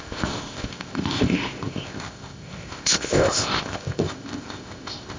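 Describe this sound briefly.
Handling noise as the camera is picked up, moved and set down: scattered light knocks and rubbing.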